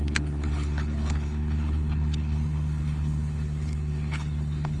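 Paper and tape being handled and pressed down inside a cardboard box, heard as scattered light clicks and crackles. Under them a steady low hum runs and fades near the end.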